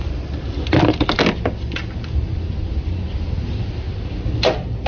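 Sharp clicks and knocks of small hard parts being handled on a car's plastic engine cover, a brass-fitted boost control solenoid among them. There is a quick cluster about a second in and one more knock near the end, over a low steady hum.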